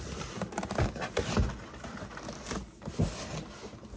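A large cardboard box being handled and tipped on a countertop: several sharp knocks of cardboard against the counter, about a second in, again at a second and a half, and near three seconds, with scraping and rustling between.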